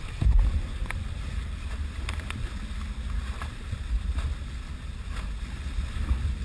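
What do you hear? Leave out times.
Wind buffeting the microphone and water rushing past the hulls of a Hobie Wave catamaran under sail, a steady low rumble. A few knocks come through it.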